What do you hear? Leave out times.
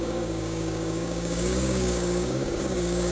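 1994 Toyota MR2's 2.2-litre four-cylinder engine running roughly, with a slight misfire.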